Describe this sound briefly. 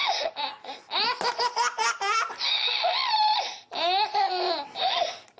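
A baby's belly laughter in quick repeated bursts with short breaks.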